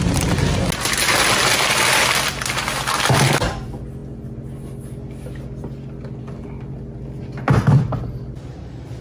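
Plastic noodle packaging crinkling against store background noise, ending in a knock; then a quiet room with a steady low hum, broken by two sharp thumps in quick succession about seven and a half seconds in.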